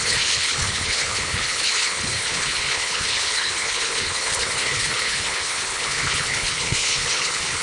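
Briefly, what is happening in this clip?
A power tool working wood, running with a steady hiss and a faint motor whine.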